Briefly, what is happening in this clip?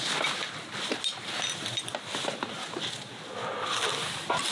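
Ferrocerium rod scraped repeatedly with a striker over a bundle of wood shavings to light them.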